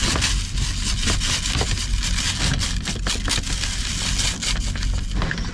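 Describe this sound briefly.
Paper fast-food bag shaken hard close to the microphone: a steady run of irregular paper crinkling and crackling, with a few loose fries and a lot of loose salt rattling inside.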